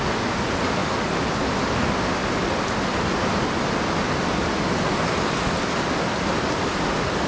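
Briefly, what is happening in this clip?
Steady rush of a waterfall and fast-flowing river: an even, unbroken hiss of white water that does not change.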